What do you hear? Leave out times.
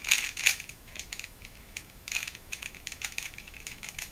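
Plastic 3x3 Rubik's cube being turned by hand: quiet, rapid clicks and clacks of the layers snapping round, coming in flurries with short pauses between them.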